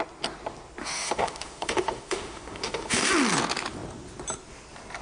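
Pneumatic impact wrench run in one short burst about three seconds in, loosening a bolt on the front of the engine block, its motor pitch dipping and rising again. Small metallic clicks of tools and parts handled around it, and a brief hiss about a second in.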